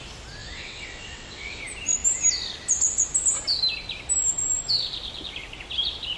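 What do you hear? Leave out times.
Birds singing.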